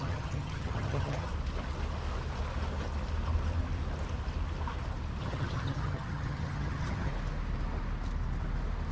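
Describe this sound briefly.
Canal lock water rushing steadily, over a constant low rumble and wind buffeting on the microphone.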